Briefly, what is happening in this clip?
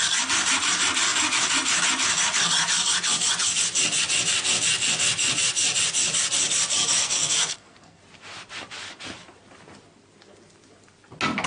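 Steel wire brush scrubbed rapidly back and forth over a rusty steel plane iron held in a vise.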